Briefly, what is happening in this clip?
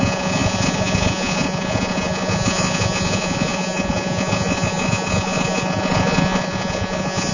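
Small wood lathe running with a steady hum while sandpaper rubs on the spinning wooden pen blank; the hiss of the paper comes and goes with each pass.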